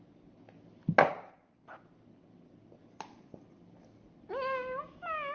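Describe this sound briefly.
Plastic cups knocked down on a table.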